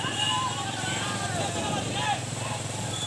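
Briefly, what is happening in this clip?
Several voices calling out in short rising-and-falling shouts over a steady low rumble.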